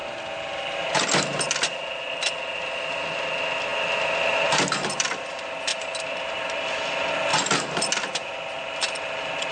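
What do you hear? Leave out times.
Mechanical press bending aluminum furniture-handle blanks over a curved die: a steady motor hum that swells between strokes.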